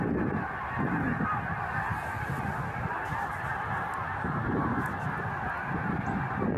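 A large flock of Canada geese honking in flight, a continuous dense chorus of many overlapping calls. Gusts of wind buffet the microphone, loudest just before the end.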